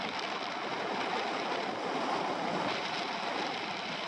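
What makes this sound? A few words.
wind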